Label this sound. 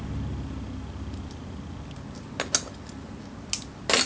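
scissors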